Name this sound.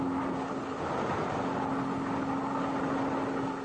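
engine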